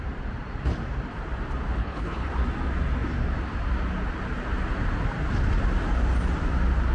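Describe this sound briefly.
City street traffic.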